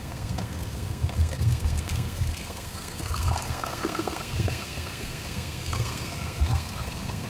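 Canoe paddling on calm water: water splashing softly and trickling off the paddle blade with each stroke, over a low pulsing rumble.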